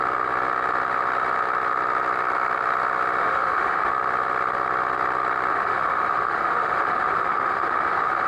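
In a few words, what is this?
paramotor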